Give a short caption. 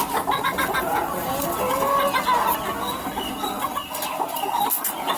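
Chickens clucking, many short calls overlapping one another.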